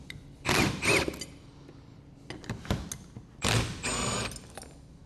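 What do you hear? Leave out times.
Cordless drill driver running in several short bursts, backing the bolts out of the base of a Schmidt TeraValve metering valve, with clinks of the loose bolts and washers being handled between bursts.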